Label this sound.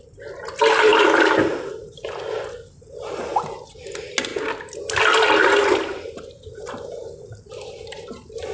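water pipe leak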